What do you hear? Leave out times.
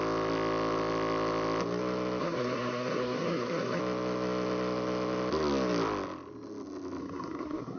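Portable speaker with a DIY passive radiator playing a subwoofer bass-test track loudly.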